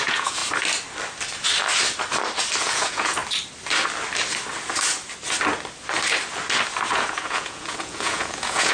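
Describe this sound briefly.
Glossy magazine pages being turned and handled.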